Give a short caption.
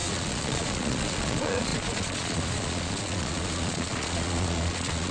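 Heavy rain on the roof and windshield of a moving car, heard from inside the cabin as a dense, steady hiss mixed with wet-road noise from the tyres.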